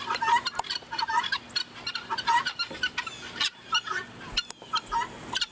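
A flock of helmeted guineafowl calling, several birds at once: a dense, continuous run of short, harsh, repeated calls.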